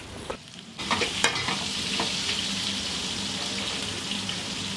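Food frying in pans on a gas range: a steady sizzling hiss that comes up about a second in, with a few light clicks from the pans.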